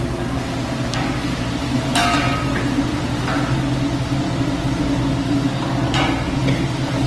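Large round Mongolian barbecue griddle being worked by a cook: a long metal spatula clanks and scrapes on the steel four times over a steady machine hum of the commercial kitchen.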